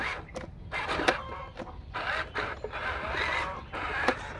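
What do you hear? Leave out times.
Chickens clucking, with brief whirs from the Huina 1573 RC dump truck's small electric drive motor as it inches forward.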